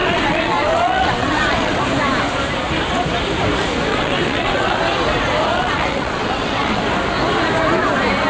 Soundwalk on market street
Binaural Olympus LS-100